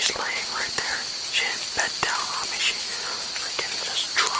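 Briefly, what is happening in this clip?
A person whispering in short phrases throughout, over a steady high-pitched hum.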